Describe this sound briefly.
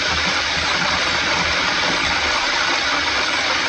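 Heavy rain falling on a vehicle's windscreen and roof, heard from inside as a loud, steady hiss, with a faint low rumble coming and going underneath.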